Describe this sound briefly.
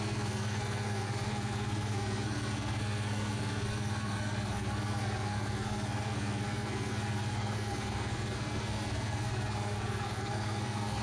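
The six-cylinder diesel engine of a Zetor 16245 tractor running steadily under load while pulling a plough, heard from the cab.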